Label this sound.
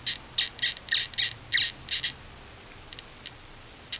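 EMF meter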